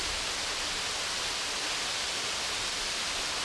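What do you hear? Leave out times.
Steady rushing hiss of a waterfall, with a few brief low rumbles of wind on the microphone.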